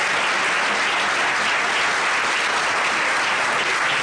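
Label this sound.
applause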